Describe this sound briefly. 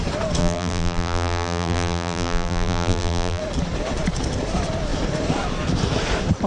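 Electric mountain bike under way: a steady, slightly wavering whine of the pedal-assist motor over the rumble of tyres on the trail and wind on the microphone, with a few sharp clicks and knocks from the bike over bumps.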